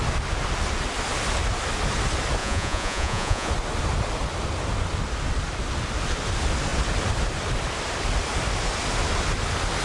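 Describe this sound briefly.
Sea surf breaking and washing up a sand-and-shingle beach in a continuous hiss that swells and eases as each wave comes in. Wind buffets the microphone underneath as a steady low rumble.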